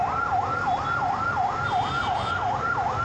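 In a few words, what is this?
siren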